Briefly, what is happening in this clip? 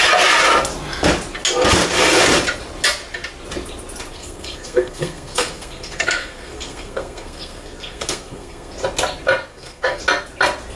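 Metal parts clinking and scraping against the aluminium case of a Ford C6 automatic transmission as it is stripped by hand.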